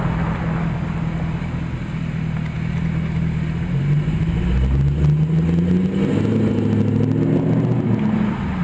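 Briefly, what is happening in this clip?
Jaguar XKR's supercharged V8 starting up with a brief flare of revs, settling into a steady idle.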